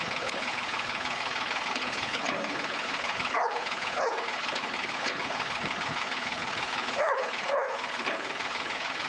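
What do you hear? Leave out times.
Ford backhoe engine running steadily. Over it a German Shepherd barks in short bursts.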